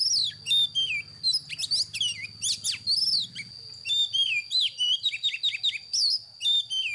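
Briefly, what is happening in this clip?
Oriental magpie-robin singing: long runs of quick, varied whistled notes and slurs with short pauses between phrases, over a steady high-pitched tone.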